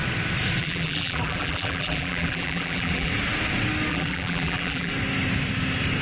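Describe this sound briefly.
Honda CBR600RR's inline-four engine at speed, its note rising and falling with the throttle through the bends, under heavy wind rush.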